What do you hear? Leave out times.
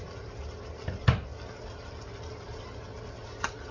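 Squid and long beans sizzling steadily in a wok, just after a splash of soy sauce.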